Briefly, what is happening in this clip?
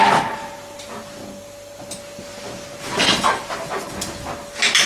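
Explosive-detection dog searching among stored mops, brooms and pipes.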